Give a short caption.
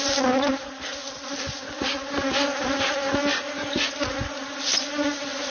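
Honeybees buzzing in a steady, wavering drone around an opened beehive, with scattered sharp knocks and taps throughout.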